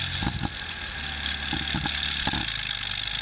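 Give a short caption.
BVP-1 tracked infantry fighting vehicle driving over rough ground: its diesel engine running loud, its pitch stepping up and down as the driver changes speed.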